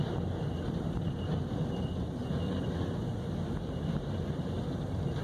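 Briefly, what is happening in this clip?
Freight train cars rolling past close by: a steady rumble of steel wheels on the rails, with a few faint brief high squeals.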